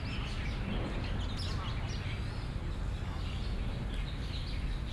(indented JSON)
{
  "title": "Yuan Ze University, Neili - Standing under a tree",
  "date": "2013-12-09 16:06:00",
  "description": "Birds singing, Voice conversations between students, Traffic Sound, Binaural recording, Zoom H6+ Soundman OKM II",
  "latitude": "24.97",
  "longitude": "121.27",
  "altitude": "115",
  "timezone": "Asia/Taipei"
}